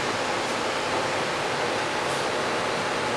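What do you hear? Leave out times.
Steady room noise.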